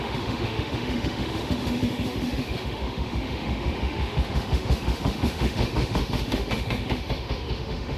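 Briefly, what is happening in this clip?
Long express train's red-and-grey LHB passenger coaches passing at speed, their wheels clicking rhythmically over the rail joints.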